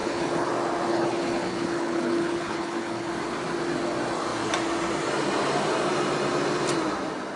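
Hoover Legacy Widepath direct-air upright vacuum, rebuilt with a Breathe Easy motor, running with its brushroll on carpet: a steady motor whine over a loud rush of air. A sharp click comes about halfway through. Near the end there is another click, and the motor winds down.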